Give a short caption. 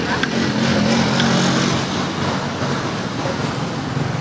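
Street traffic: small motorbike engines running past, with voices in the background.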